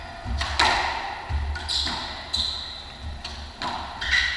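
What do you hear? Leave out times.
Squash rally.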